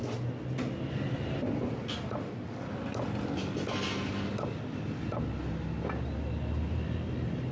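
Meat cleaver chopping raw chicken on a wooden log chopping block: about eight sharp, irregularly spaced thwacks. A steady low hum sits underneath.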